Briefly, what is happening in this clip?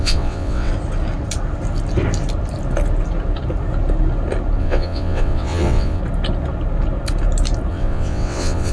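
Close-up eating sounds: a person chewing and biting chicken curry and rice eaten by hand.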